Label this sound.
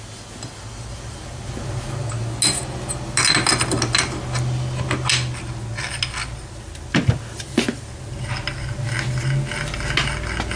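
transmission lid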